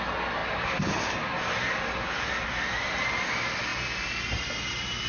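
Small toy RC helicopter's electric motor and rotor whining as it spins on the floor, the pitch rising over a few seconds. A single knock about half a second in.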